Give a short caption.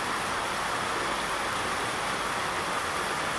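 Steady, even rushing noise that does not change, the masking track of a subliminal audio.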